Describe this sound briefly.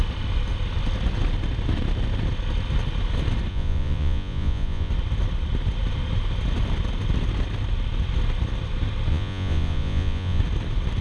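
2008 Yamaha Roadliner's air-cooled V-twin running steadily at highway cruising speed, mixed with steady wind rushing past the bike.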